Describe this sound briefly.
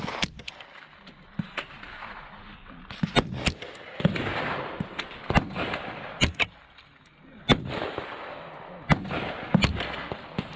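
Gunshots on an open shooting range: about a dozen shots at irregular intervals, some in quick pairs, each with a short echo trailing off.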